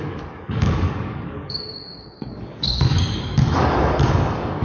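A basketball bounces on a hardwood gym floor in irregular dribbles, each bounce echoing through the large hall. High squeals of sneakers on the floor come in the middle.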